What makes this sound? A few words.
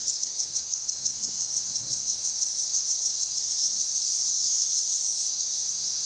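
cicada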